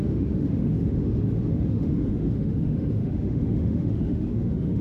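Jet airliner cabin noise heard from a window seat over the wing: a steady low rumble of the engines and rolling gear as the plane taxis on the ground.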